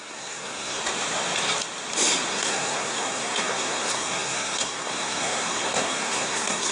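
Ice axes and crampons striking the ice of a frozen waterfall: a few faint, irregular ticks and knocks over a steady hiss.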